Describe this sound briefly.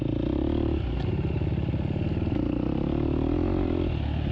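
Off-road motorcycle engine running as the bike is ridden along a trail, its revs rising and falling again and again, with some rattle and clatter from the bike.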